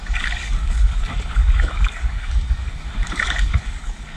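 Water splashing and gurgling as a small plastic boat is hand-paddled across a weedy pond, three strokes about a second and a half apart, over a steady low rumble.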